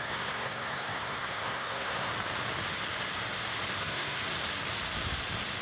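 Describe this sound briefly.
Garden hose spray nozzle running water into a bucket of wash-and-wax foam, adding water to thin out the suds.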